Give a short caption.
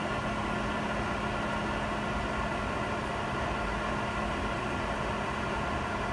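Steady cabin noise inside a Boeing 717-200 airliner rolling on the ground: the even hum of its rear-mounted turbofan engines and air noise, with a few faint held whining tones, edging slightly louder as it goes.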